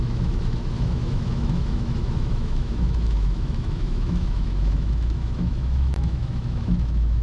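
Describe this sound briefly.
Ford Focus 1.6 petrol four-cylinder engine running steadily while the car is driven, over a steady hiss of tyre and road noise.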